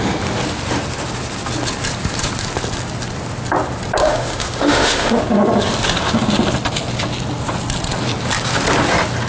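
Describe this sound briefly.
Raw pork shoulders being turned over by gloved hands in a disposable aluminium foil pan: soft knocks of meat against the thin pan and crinkling of the foil.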